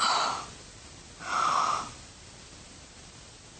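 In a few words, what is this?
breathing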